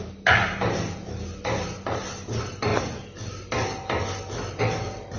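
Wooden spatula stirring spices in a stainless steel kadai, knocking against the pan about two or three times a second.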